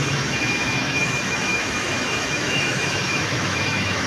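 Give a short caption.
Sugar factory turbine and machinery running: a loud, steady roar with a low hum and a constant high whine.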